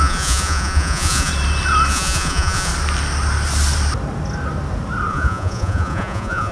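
A bird calling over and over in short, wavering notes. During the first four seconds, insects buzz in regular pulses over a low rumble, and both cut off suddenly.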